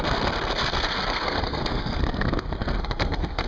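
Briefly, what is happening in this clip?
Loud wind rushing and buffeting the microphone of a camera riding on the Dueling Dragons inverted roller coaster at speed, over the rumble of the train on the track.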